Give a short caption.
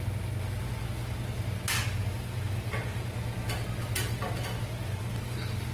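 Metal kitchen utensils, a pizza-cutter wheel and a spatula, clicking and knocking against a metal baking tray while a pizza is cut and a slice lifted: a handful of sharp clicks spread out, two of them in quick pairs. A steady low hum runs underneath.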